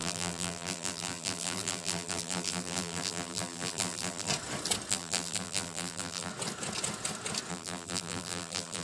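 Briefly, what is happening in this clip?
Engine-driven machinery of a concrete block-making setup, a drum concrete mixer and block press, running steadily with a fast, even chugging beat.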